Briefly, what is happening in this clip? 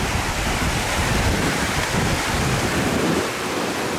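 Ocean surf breaking and washing over a rocky shore, with gusts of wind buffeting the microphone in low, uneven rumbles.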